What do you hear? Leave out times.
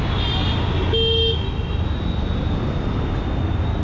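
Steady road traffic noise in a busy street.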